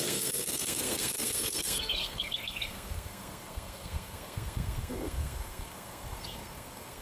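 An ox-drawn log dragging over frosty leaf litter, a scraping crunch with metal clinks, cutting off suddenly about one and a half seconds in. Then comes a quick run of high bird chirps, under a second long.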